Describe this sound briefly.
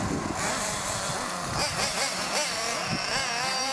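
Radio-controlled cars racing on a dirt track, several motors at once revving up and down, their pitch rising and falling as the cars accelerate and slow.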